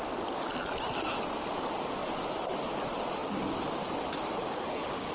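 Shallow rocky river running fast over riffles, a steady, even rush of water, with a few faint ticks in the first few seconds.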